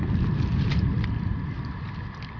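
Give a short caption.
Small boat's outboard motor running under way, a steady low rumble with wind buffeting the microphone.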